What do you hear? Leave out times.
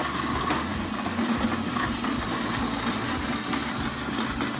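Battery-powered Plarail toy Shinkansen running: small motor whirring and wheels rattling over wooden track as it passes through a plastic tunnel.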